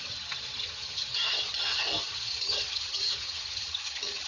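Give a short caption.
Sliced onion, garlic and green chillies sizzling and crackling steadily in hot oil in a kadhai, being fried until lightly browned. A slotted spatula stirs them now and then.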